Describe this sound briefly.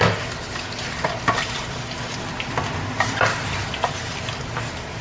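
Raw meat pieces being tossed by a gloved hand in a dry powdery coating in a stainless steel tray: soft rustling and squishing, with a few sharp knocks against the metal tray.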